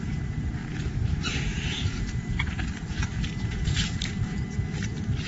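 Footsteps and rustling in dry leaf litter on a dirt trail, scattered soft crunches over a low wind rumble on the microphone.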